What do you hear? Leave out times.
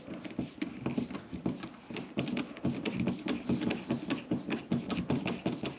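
Screwdriver tightening screws into an electrical box.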